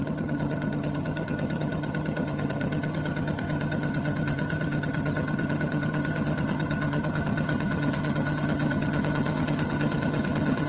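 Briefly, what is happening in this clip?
Kubota RT140 single-cylinder diesel engine of a two-wheel walking tractor running steadily under load as its cage wheels plow through wet paddy mud.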